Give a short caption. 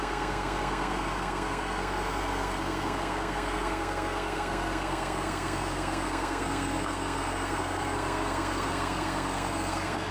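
Skid-steer loader's diesel engine running steadily while it carries and lifts slabs of broken asphalt into a dump truck.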